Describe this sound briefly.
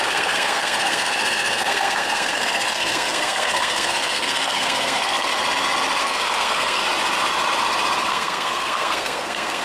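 1:24 scale model electric tram running along its garden track, giving a steady high whirring hiss from its wheels and drive with a few faint clicks. It grows louder as the tram passes close.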